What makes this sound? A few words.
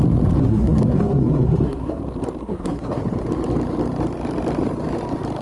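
motorcycle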